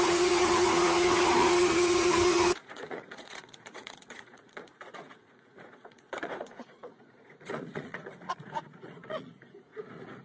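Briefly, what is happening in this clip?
Loud, steady whir of an electric blower motor with a steady hum, run close over a dog's coat.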